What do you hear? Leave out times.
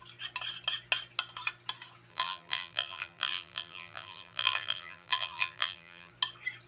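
A spoon scraping and tapping against a plastic bowl in quick runs of clicks, with short pauses, as a dissolved chocolate mixture is scraped out into the pot. A steady low hum runs underneath.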